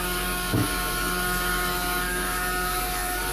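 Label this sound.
generator rig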